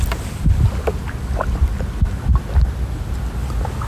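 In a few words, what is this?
wind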